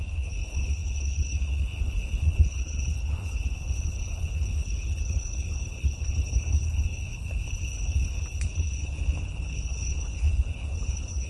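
Crickets chirping in a steady, continuous high trill over a low rumble, both cutting off suddenly near the end.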